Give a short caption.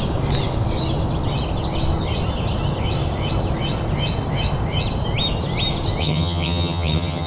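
Small birds chirping over a steady low background noise, ending in a quick run of repeated chirps.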